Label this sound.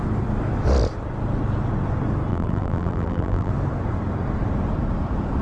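motorcycle engine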